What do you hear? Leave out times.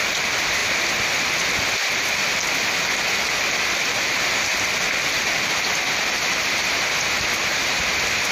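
Steady rain falling: an even hiss, with a few faint drop ticks now and then.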